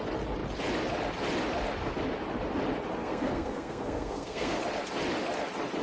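Thunder rumbling steadily through a thunderstorm, with the hiss of rain underneath and no single sharp crack.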